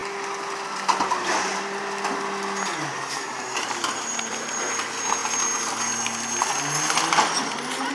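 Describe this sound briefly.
McNeilus M5 rear-loader garbage truck's diesel engine idling while bins are knocked against the hopper, with several sharp knocks.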